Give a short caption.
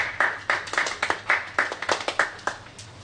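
A small group of people clapping.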